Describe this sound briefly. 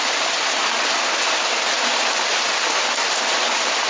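Steady rain falling: an even hiss of many drops that holds level throughout.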